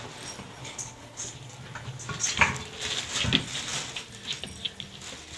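Four-week-old border collie puppies moving about a play pen: light pattering and scuffling, with scattered short high sounds and two soft knocks about two and a half and three and a half seconds in.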